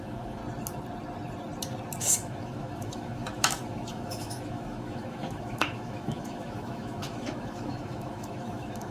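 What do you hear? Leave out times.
Cooked blue crab being cracked and picked apart by hand, with scattered sharp cracks and small wet clicks and smacks at irregular times, over a steady low background hum.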